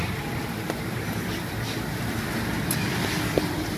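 Steady outdoor street noise: a continuous low rumble, like road traffic, with a few faint clicks.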